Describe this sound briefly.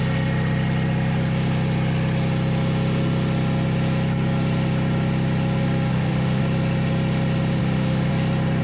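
Case 1816C skid steer's engine running steadily at idle: a loud, even hum, with a few higher tones that fade in and out.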